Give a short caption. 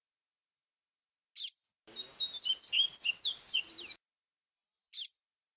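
Papa-capim seedeater singing in the fluting "grego flautado" style: a short sharp call.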